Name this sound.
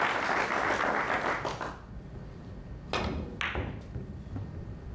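applause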